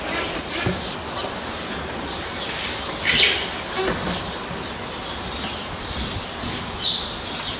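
Three short, high-pitched chirps, the loudest about three seconds in, over a faint steady background hiss.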